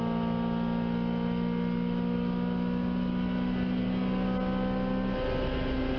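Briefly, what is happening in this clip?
Honda Civic EG6's stock B16A 1.6-litre DOHC VTEC four-cylinder engine running hard at high revs, heard from inside the cabin.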